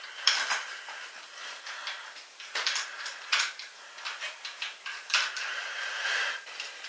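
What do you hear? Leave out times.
Irregular metal clinks and rattles of a bicycle chain and small bike parts being handled, in several short clusters.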